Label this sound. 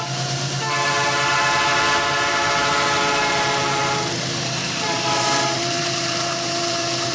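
freight train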